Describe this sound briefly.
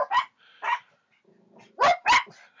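Dogs barking in a run of short, sharp barks.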